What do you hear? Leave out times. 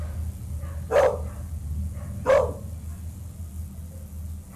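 Boxer dogs barking: three loud single barks.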